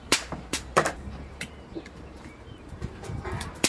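Sharp clicks and knocks, about five in all, from handling a small woven spice pot and its lid over raw meat on a wooden cutting board. The loudest comes near the end, after a brief light scratching.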